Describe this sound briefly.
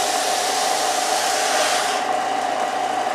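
Central Machinery 4-inch by 36-inch belt and disc sander running with a steady motor hum.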